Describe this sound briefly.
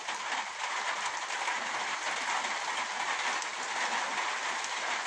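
Steady downpour of rain on garden plants and into a water-filled rain barrel.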